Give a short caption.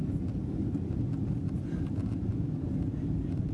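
Steady low engine and airflow noise heard inside the cabin of a Boeing 777-200 climbing out after take-off.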